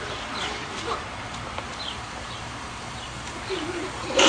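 Garden hose spraying water in a steady hiss, with faint short chirps scattered through it and a brief loud burst near the end.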